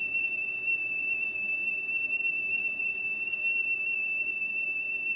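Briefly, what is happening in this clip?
Whistling kettle at the boil: one steady, high whistle that holds its pitch.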